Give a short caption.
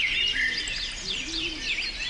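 A dense chorus of many birds chirping and trilling.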